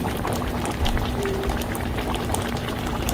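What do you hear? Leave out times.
Chicken stew in tomato sauce simmering in a pan, faint bubbling with many small pops, over a steady low hum.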